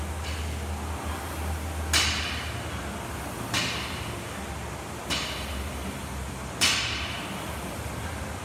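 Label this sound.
barbell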